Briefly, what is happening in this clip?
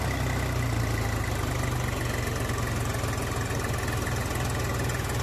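Diesel engines of two tractors, a Swaraj 744 FE stuck in slippery clay mud and a Mahindra 265 DI pulling it on a tow line, running hard under load and revving up and easing off several times as they try to haul it free.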